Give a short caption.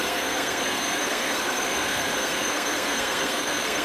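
Electric nail drill running with a steady high whine over a hiss while grinding down a thick, fungus-infected toenail.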